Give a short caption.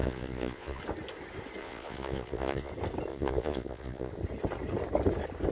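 Wind buffeting a phone microphone on an open boat at sea, gusting unevenly over the noise of the boat and water.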